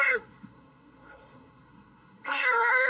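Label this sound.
cat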